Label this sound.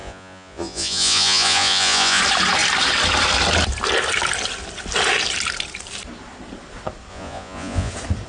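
water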